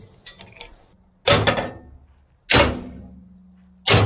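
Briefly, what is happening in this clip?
Light metallic clicks from a bottle jack being pumped against a homemade steel puller on a seized splined hub.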